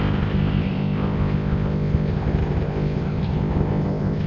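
Biz rental go-kart's engine running steadily under way, heard from onboard the kart: a constant low drone that holds its pitch.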